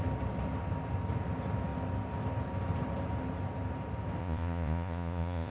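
Moving coach bus heard from inside near the front: a steady engine and road drone, with a thin constant whine over it.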